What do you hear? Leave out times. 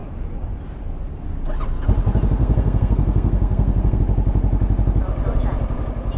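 Honda CB500X's parallel-twin engine running at low speed.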